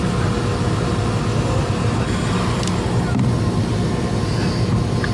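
Electric heat gun's blower running steadily while heating Kydex sheet to soften it for bending, with one sharp knock about three and a half seconds in as the gun is set down on the wooden workbench.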